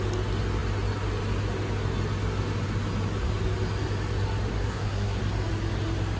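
Steady low mechanical hum under an even hiss, unchanging throughout: background room or appliance noise.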